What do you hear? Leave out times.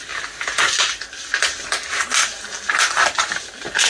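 Cut heat-transfer vinyl being weeded: the unwanted vinyl is peeled back off its backing sheet, giving a run of irregular crackles and ticks.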